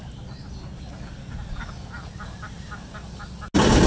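A duck giving a run of short, soft quacks in quick succession over a low background rumble. About three and a half seconds in it cuts suddenly to a much louder, steady rushing noise.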